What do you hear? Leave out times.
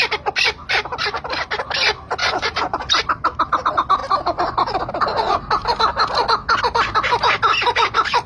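Caged chukar partridge calling: a long run of rapid, repeated chucking notes that carries on almost without a break.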